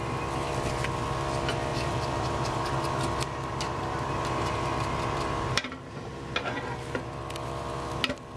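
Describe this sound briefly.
Kitchen ventilation fan running loudly with a steady hum and whir of fan wind.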